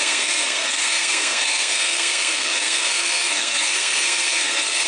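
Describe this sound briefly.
Tamiya RS540 Sport Tuned brushed electric motor running with no load through the RC car's ESC and drivetrain: a steady high whine that rises and dips a little in speed.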